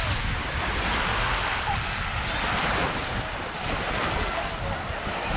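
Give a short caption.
Small waves washing onto a sandy shore, with wind buffeting the microphone as a low rumble. Faint voices of beachgoers can be heard in the background.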